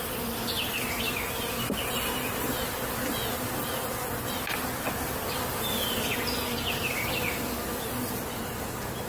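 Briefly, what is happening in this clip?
Honeybees buzzing in a steady hum over an opened hive.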